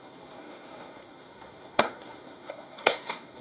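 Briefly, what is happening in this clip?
Small cardboard CPU retail box being opened by hand.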